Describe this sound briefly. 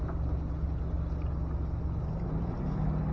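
A boat engine running steadily with a low, even hum.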